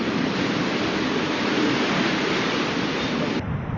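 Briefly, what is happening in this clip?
Sea water washing and sloshing around the barnacle-covered pilings under a pier, a steady rush of waves.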